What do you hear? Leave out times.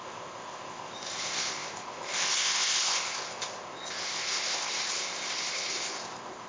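Milwaukee cordless electric ratchet running in short bursts, one very brief.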